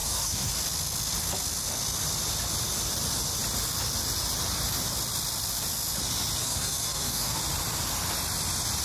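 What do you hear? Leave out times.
Wind buffeting a phone's microphone, a steady low rumble.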